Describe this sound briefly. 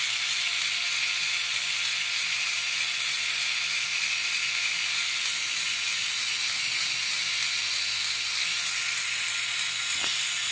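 Lego Technic 8258 crane truck's motor driving the crane through plastic Technic gears, partly modified to a lower gear ratio: a steady mechanical whirring with a low hum and a few light clicks.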